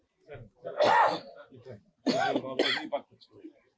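A man coughing and clearing his throat in two short bursts, about a second in and again at about two and a half seconds, with a few low murmured words around them.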